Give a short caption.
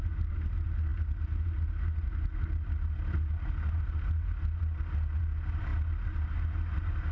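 Piston engine and propeller of a high-wing Cessna single-engine plane running steadily at low power while taxiing, heard from outside the cabin under the wing.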